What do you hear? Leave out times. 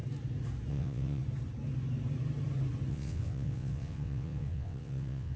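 Steady low rumble.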